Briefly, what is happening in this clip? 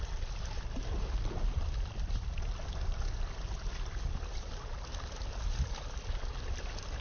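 Dense crackle of splashing water from a crowd of fish churning and jostling at the surface of a pond for feed.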